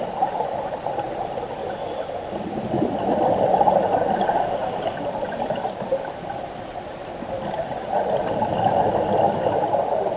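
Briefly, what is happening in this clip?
Scuba diver breathing through a regulator underwater.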